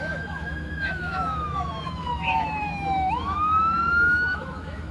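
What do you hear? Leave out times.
Emergency vehicle siren on a slow wail. Its pitch rises quickly, climbs on slowly.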